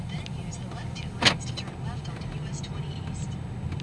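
Steady low rumble of an SUV's engine and road noise heard from inside the cabin while driving, with one sharp click about one and a half seconds in.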